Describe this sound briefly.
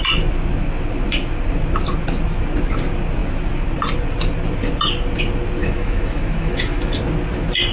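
A person eating: chewing, with scattered short clicks and clinks of a metal spoon and fork against a bowl.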